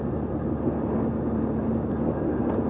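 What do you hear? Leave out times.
Motorcycle engine running under way.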